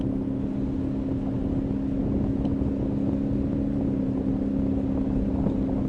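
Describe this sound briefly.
Boat motor running steadily, a constant low two-tone hum over a low rumble.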